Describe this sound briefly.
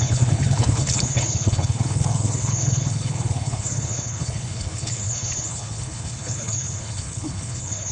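Outdoor background noise.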